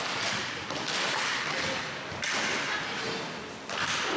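Roller hockey play on an indoor rink: several sharp knocks and thuds of sticks, puck and skates over a steady haze of rolling and shuffling noise.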